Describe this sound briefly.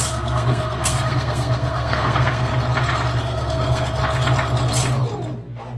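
Electric domestic sewing machine running steadily as it stitches through a double layer of fabric, its motor hum mixed with the rapid clatter of the needle.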